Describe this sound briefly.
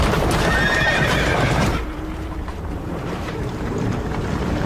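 Horses' hooves clopping and stamping as a group of mounted riders shifts about.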